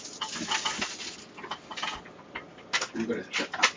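Scattered light clicks and taps of a clear plastic compartment box of small connectors being handled on the bench.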